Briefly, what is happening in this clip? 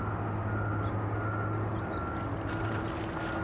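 Riverside ambience: a steady low engine rumble from traffic, with a vehicle's reversing beeper pulsing throughout.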